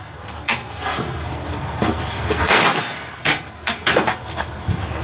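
Kodiak K9 9mm carbine firing single shots from a bench rest, several of them spaced roughly a second or more apart. The loudest shot comes about two and a half seconds in.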